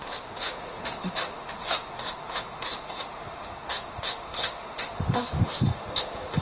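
Light, regular clicking and scraping of a utensil poking baking soda down through a small plastic funnel into a plastic bottle, about three clicks a second.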